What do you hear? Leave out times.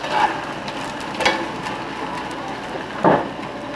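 Corn tortilla pieces and egg sizzling in a cast iron skillet while a spatula stirs and scrapes them.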